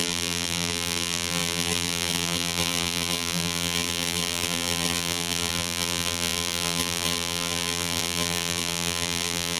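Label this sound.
diesel engine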